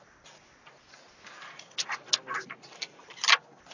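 Laptop keyboard typing: irregular clicks and taps, sparse at first, then denser and louder in the second half, with the sharpest tap near the end.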